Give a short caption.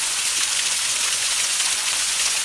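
Small forest waterfall splashing over mossy rock into a stream, a steady rushing hiss of falling water.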